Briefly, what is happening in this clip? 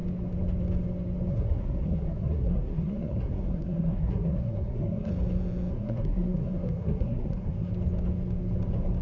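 Class 197 diesel multiple unit under way, its underfloor diesel engine holding a steady hum at constant speed over a continuous low rumble from the wheels and track.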